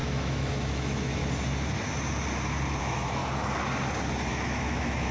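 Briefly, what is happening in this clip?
Steady drone of heavy engines running, with traffic and road noise over it.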